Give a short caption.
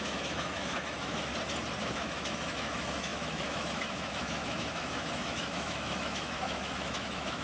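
New Holland Rollbelt 560 round baler running empty off a tractor's PTO, a steady mechanical clatter of its rolls, belts and chains over the tractor's engine.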